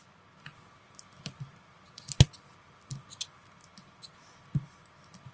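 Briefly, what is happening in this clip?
Small plastic Lego-compatible minifigure pieces clicking as they are handled and snapped together by hand.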